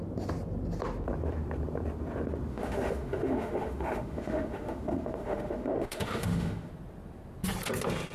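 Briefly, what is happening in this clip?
Shoe-workshop sounds.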